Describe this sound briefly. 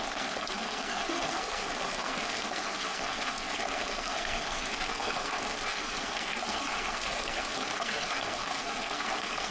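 Steady rush of a flowing stream, an even hiss without breaks.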